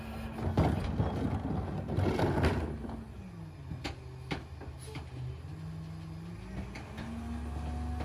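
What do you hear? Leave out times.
Rear-load garbage truck's diesel engine running steadily at a raised idle while trash is loaded, with repeated sharp clanks and bangs.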